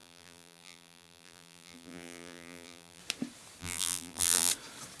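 Cloth-gloved hands handling a Zippo lighter: faint rustling, then two brief bursts of rubbing noise about three and a half and four and a half seconds in, and a sharp click near the end as the lighter is set into its metal display stand.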